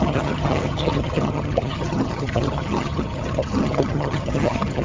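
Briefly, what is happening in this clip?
Sea water sloshing and splashing close to the microphone, with wind noise, from a fisherman floating on an inner tube in choppy surf.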